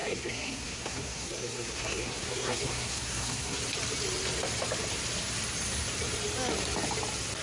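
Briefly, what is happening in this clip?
Water running and splashing from the pipes and spouts of a children's water play area, a steady rush, with children's voices faint in the background.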